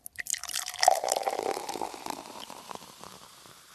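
Wine being poured into a glass: a few clicks, then a splashing pour that is loudest about a second in, then a fizzing crackle that slowly fades.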